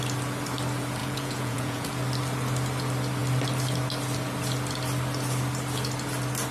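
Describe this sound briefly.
Hot oil crackling and sizzling in an iron kadai as ivy gourd pieces deep-fry and are scooped out with a wire strainer, with scattered short pops over a steady low hum.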